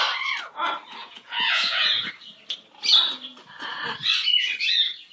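Green-winged macaw vocalizing in about four separate raspy, throaty calls, the longest right at the start, with short gaps between them.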